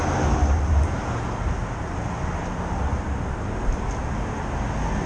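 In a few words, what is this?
traffic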